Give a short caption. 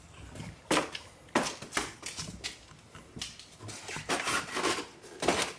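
Handling noise.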